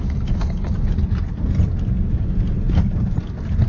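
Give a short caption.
Toyota Hilux's swapped-in Lexus 1UZ-FE V8 heard from inside the cab while driving.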